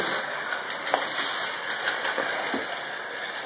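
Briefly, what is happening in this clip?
Bachmann Hogwarts Express model train running around its track: a steady, faint whirring hiss with a few light clicks and knocks.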